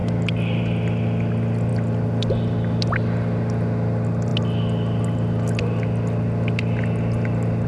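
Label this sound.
boat motor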